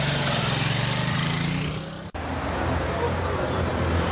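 Road vehicle engines running close by. One engine sound cuts off abruptly a little over two seconds in, and a lower engine hum follows, growing louder near the end.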